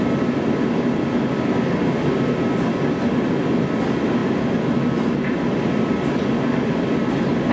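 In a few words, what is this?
hammer and anvil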